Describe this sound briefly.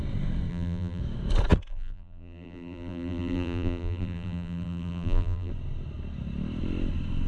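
Kawasaki KX250 four-stroke single-cylinder motocross engine heard up close from the bike, revving up and down as the rider opens and closes the throttle through the gears.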